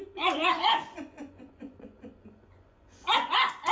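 A woman laughing in quick repeated pulses while a small Maltese–Shih Tzu mix dog barks, in short bursts about half a second in and three sharp barks near the end.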